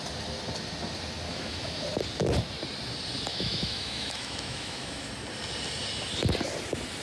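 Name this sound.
steam locomotive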